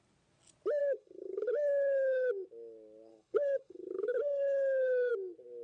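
Barbary dove (puter) cooing twice, starting about a second in. Each phrase is a short clipped note, then a long drawn-out coo, then a lower rolling purr.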